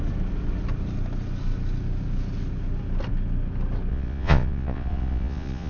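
Car engine idling steadily, heard from inside the cabin, with a few sharp clicks, one louder about four seconds in. A faint steady whistle-like tone joins near the end.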